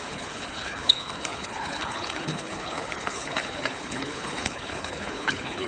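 Crowd hubbub of a moving crowd: low chatter and footsteps, with scattered short sharp clicks and one louder click about a second in.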